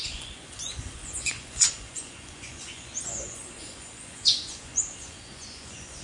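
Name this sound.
songbird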